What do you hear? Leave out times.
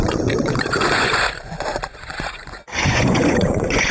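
Churning, splashing water recorded up close, surging unevenly.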